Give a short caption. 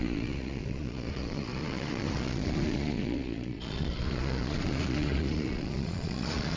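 Vintage tractors driving past one after another, their engines swelling and fading as each goes by.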